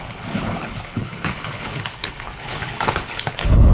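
Footsteps on leaf litter with scattered sharp snaps and crackles of dry twigs and leaves underfoot. Near the end a loud low rumbling noise rises and drowns them out.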